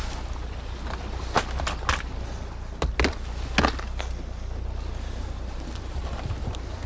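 Hard plastic tackle boxes knocking and clattering a few times as they are handled in and lifted out of a boat's deck storage hatch, over a steady low rumble of wind on the microphone.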